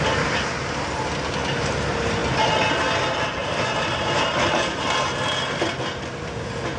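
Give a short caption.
Hitachi Zaxis 280LCN tracked excavator running under load, its engine and hydraulics giving a steady hum with a constant tone, while its demolition crusher jaw works the concrete rubble in repeated sharp cracks, crunches and clatters.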